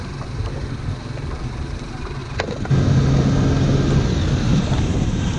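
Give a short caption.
Twin Suzuki 150 outboard motors running steadily at low speed, a low hum under wind and water noise.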